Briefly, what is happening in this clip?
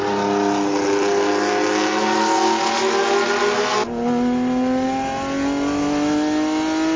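In-cockpit sound of a Ferrari 365 GTB/4 Daytona's V12 at racing speed.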